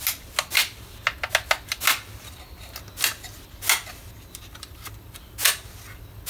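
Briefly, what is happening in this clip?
Kiekert electric door lock from a GM Vectra being worked by hand.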